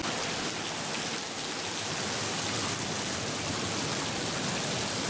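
Thin waterfall splashing down a rock cliff in narrow streams onto the sand: a steady hiss of falling water.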